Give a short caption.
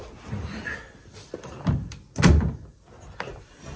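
Irregular knocks, bumps and scrapes with a few louder thunks, as a Stuart Turner Showermate single-impeller shower pump is pushed and shuffled into a tight cavity behind a bathroom panel.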